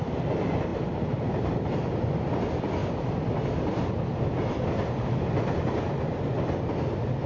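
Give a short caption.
A long freight train running past at speed on the track: a steady rumble of wheels on rail with a fast clickety-clack as the wheels cross the rail joints.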